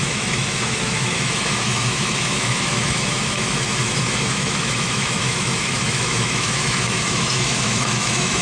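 Raw prawns frying in hot oil with chopped shallots in a stainless steel pan: a steady sizzle with a few faint crackles.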